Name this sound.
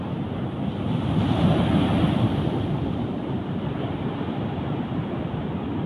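ocean waves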